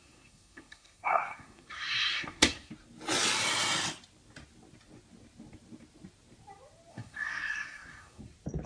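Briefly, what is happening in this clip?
A domestic cat meowing: three drawn-out calls that fall in pitch.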